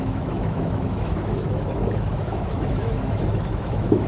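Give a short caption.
A boat under way on a river: a steady low rumble with water washing past the hull.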